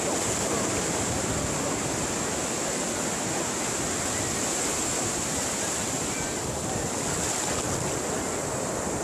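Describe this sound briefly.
Shallow surf washing in and out over sand, a steady rushing wash that swells and eases as each small wave comes in.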